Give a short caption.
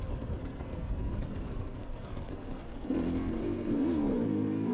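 Dirt bike engine under way, its pitch rising and falling as the throttle is worked.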